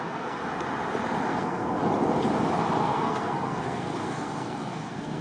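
Steady rushing road-traffic noise that swells about one and a half seconds in and then eases off.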